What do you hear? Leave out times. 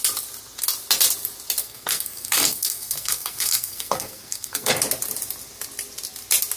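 Bacon strips frying in a skillet, crackling and popping irregularly.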